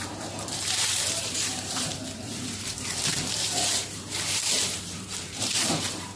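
Dry fibre strands rustling and crinkling in repeated short bursts as hands twist them together into a cord.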